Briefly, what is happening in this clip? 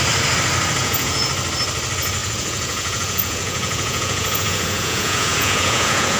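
City road traffic: a steady rumble of engines and tyres from passing cars, scooters and buses.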